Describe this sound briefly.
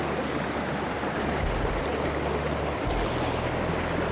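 Stream water rushing steadily and evenly.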